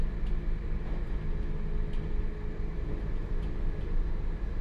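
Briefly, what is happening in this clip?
Onboard running noise of a JR Hokkaido 721 series MoHa 721 motor car coasting on an AC electrified line: steady rumble of wheels on rail with a steady low electrical hum, the 50 Hz AC train drone that the uploader suspects comes from the transformer. Faint rail clicks come and go.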